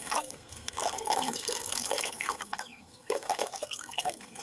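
Dry sand-cement crumbling between the fingers and showering into a bowl of water, the grains falling in with a dense patter of small splashes and drips. There is a brief lull about three seconds in.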